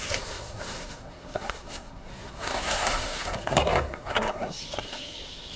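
Clear plastic produce bags crinkling and rustling, with scattered sharp clicks and knocks, as bagged fruit and vegetables are shifted about. It is busiest about halfway through.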